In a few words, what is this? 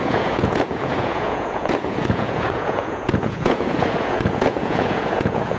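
firework cake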